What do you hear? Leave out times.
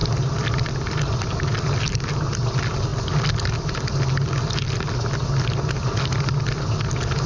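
Frigidaire Gallery dishwasher mid-wash, heard from inside the tub. Water from the spray arms is splashing and pattering hard against the dishes and racks close by, over the steady low hum of the wash pump.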